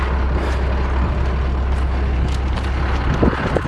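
Box truck's engine idling: a steady low rumble, with a few faint light knocks about three and a half seconds in.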